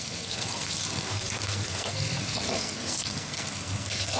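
Potato wedges sizzling and bubbling in hot mustard oil in a wok, with occasional light clicks and scrapes of a spatula against the pan as the wedges are lifted out.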